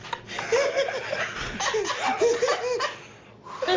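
Hearty laughter in repeated short bursts, stopping briefly near the end.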